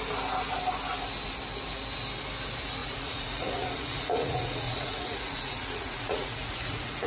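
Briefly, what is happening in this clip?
A sauce sizzling in a non-stick frying pan while a wooden spatula stirs it, with a few light knocks of the spatula against the pan.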